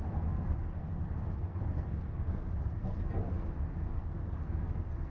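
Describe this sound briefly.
Moving bus heard from inside the cabin.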